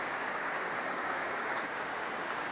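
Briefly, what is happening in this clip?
Rain falling on the plastic sheeting of a PVC-framed greenhouse, heard from inside as a steady, even hiss.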